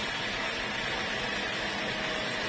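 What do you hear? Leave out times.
Band sawmill blade cutting lengthwise through a teak log: a steady, even hiss of the saw in the wood, with no change in pitch or level.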